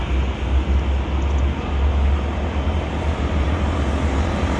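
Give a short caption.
State Railway of Thailand diesel railcar train approaching slowly, its engine rumbling steadily.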